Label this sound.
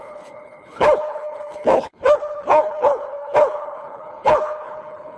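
dog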